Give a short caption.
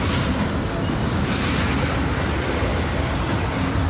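Freight train rolling past: tank cars and freight cars rumbling steadily, with wheels clicking over the rail joints.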